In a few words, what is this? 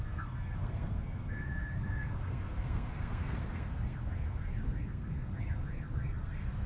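siren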